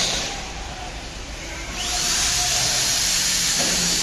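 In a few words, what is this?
electric drill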